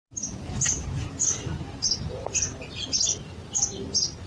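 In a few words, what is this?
bird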